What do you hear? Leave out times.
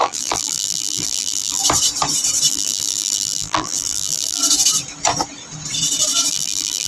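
Wire brush scrubbing a wet, rusty steel cleaver blade.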